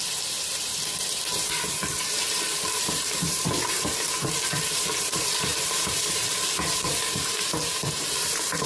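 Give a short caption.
Tomato paste sizzling in melted butter and oil in a hot stainless steel pot, stirred with a wooden spoon that knocks and scrapes against the pot.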